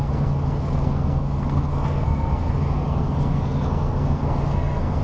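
Semi-truck engine running steadily at highway speed, heard inside the cab along with road noise.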